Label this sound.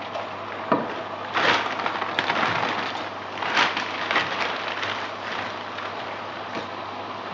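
cooking pot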